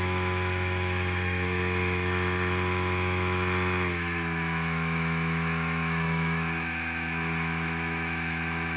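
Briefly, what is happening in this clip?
HobbyZone Super Cub RC plane's electric motor and propeller, heard from the camera mounted on the plane in flight.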